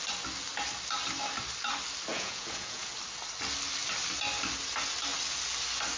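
Diced chicken breast, onion and green pepper sizzling as they fry in oil in a frying pan, while a wooden spoon stirs them, knocking and scraping against the pan in irregular sharp clicks.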